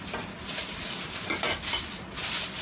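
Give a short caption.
Aluminium foil crinkling and crackling as a sheet is spread over a frying pan and crumpled and pressed in to line it. The crackling is irregular.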